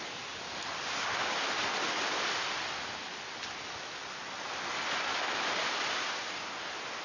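Small waves washing onto a sandy beach. The surf swells twice, about a second in and again about five seconds in.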